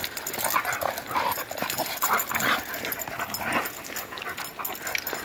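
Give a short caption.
Two dogs playing rough together, making short dog noises among many quick, scattered scuffling sounds.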